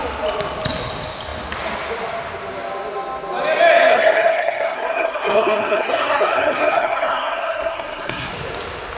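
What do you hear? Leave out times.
Indoor futsal game in a reverberant sports hall: players calling and shouting to each other while the ball is kicked and bounces on the hard floor in scattered sharp knocks.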